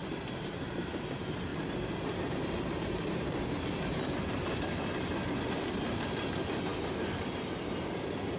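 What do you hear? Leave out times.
Freight cars of a CSX coal train rolling past close by: a steady rumble with the clickety-clack of wheels over rail joints. A faint high ringing from the wheels runs underneath.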